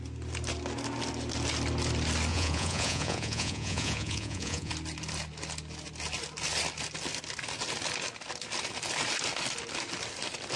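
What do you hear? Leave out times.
A plastic courier mailer bag and bubble wrap crinkling and rustling as they are handled and pulled open by hand, in a dense, continuous crackle.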